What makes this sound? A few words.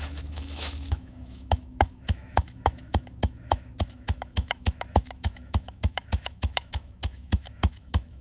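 mortar and pestle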